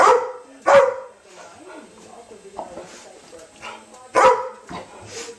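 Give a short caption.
A dog barking in play: five loud, sharp single barks at uneven intervals, with quieter sounds in between.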